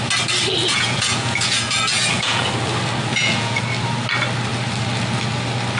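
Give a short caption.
Hibachi chef's metal spatulas clicking and scraping on a teppanyaki griddle as rice sizzles.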